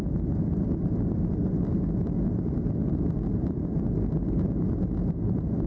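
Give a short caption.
Steady cabin rumble of a Boeing 737-800 heard from inside the passenger cabin, the CFM56-7B engines and airframe running while the aircraft is on the ground.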